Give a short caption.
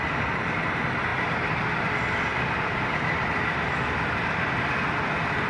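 HO scale model diesel locomotives pulling a train along the layout track: a steady mechanical, engine-like drone with a faint constant whine.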